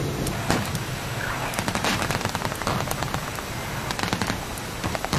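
A series of sharp cracks in quick, irregular bursts, starting about half a second in, after a low steady rumble fades away.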